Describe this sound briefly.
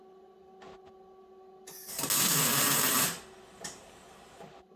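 Wire-feed (MIG) welder tacking and stitch-welding a steel reinforcing plate onto a truck frame rail: several short bursts of arc.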